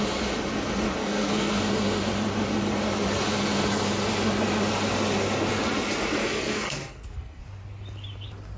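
Electric brush carpet-scrubbing machine running steadily, its motor and brushes working through a wet, foamy rug. It cuts off abruptly about six and a half seconds in, leaving a faint low hum.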